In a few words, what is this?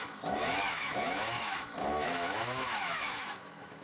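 chainsaw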